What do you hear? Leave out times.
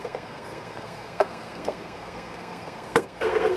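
Handling noise from closing up a Hewlett-Packard 8447 amplifier's metal case: scattered clicks and light knocks as a screwdriver fastens the cover.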